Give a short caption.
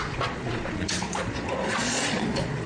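A person eating close to the microphone: slurping noodles and chewing, with scattered small wet mouth clicks.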